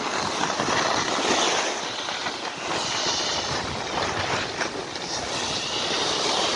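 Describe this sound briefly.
Skis sliding and scraping over packed, groomed snow: a continuous hiss that swells and eases as the skier glides downhill. Wind rumbles on the microphone at times.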